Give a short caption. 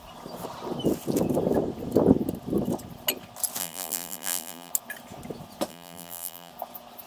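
Metal camping cookware being handled and assembled: pot, frying pan, lid and wire pot stand clinking and knocking against each other.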